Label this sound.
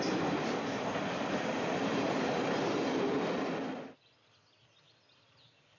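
steam train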